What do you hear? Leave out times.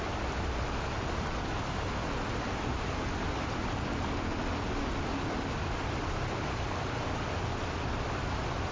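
Kamo River water flowing in a steady, even rush.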